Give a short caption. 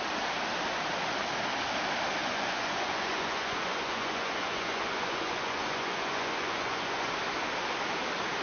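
Shallow river rapids rushing steadily over rocks.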